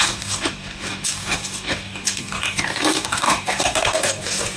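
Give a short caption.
Hard clear ice being bitten and chewed close to the microphone.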